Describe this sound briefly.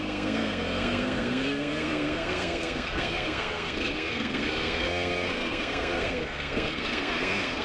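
Two-stroke enduro motorcycle engine revving up and down again and again under throttle as the bike climbs a steep loose slope.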